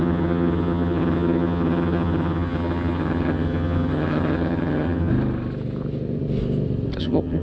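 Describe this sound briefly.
Off-road vehicle engine running at a steady cruising speed.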